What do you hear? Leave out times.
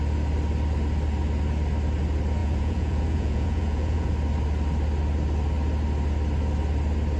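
Cabin noise of a Piper Cherokee Six in cruise flight: its six-cylinder Lycoming engine and propeller make a loud, steady low drone, with a few steady tones riding on it.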